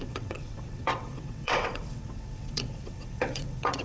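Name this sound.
wrench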